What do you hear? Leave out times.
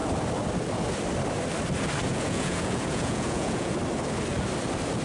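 Sea surf breaking and washing against rocks, a steady rushing noise with wind buffeting the microphone.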